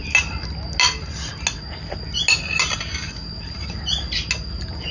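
Sharp clinks of a metal spoon against a white ceramic bowl, about four over a few seconds, with birds chirping and a steady high-pitched whine behind.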